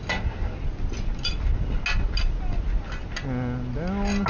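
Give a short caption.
Iron wagon tire and long iron tongs clanking and clinking as the tire is carried from the fire and lowered over a wooden wagon wheel for tiring.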